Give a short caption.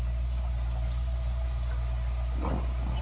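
Steady low mechanical hum of a moving center-pivot irrigation tower.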